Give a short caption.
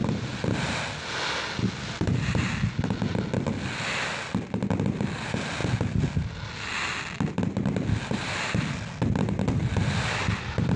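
Aerial fireworks shells bursting many times in quick succession, bangs overlapping with dense crackling, without a break.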